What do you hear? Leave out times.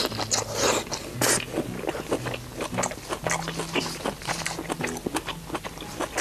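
Close-up eating sounds of a person biting and chewing the meat of a giant shellfish claw: wet mouth clicks and crunchy crackles.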